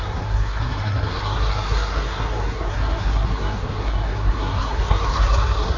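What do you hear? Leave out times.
Tractor engines running as a line of tractors drives past, one after another, a steady low rumble throughout.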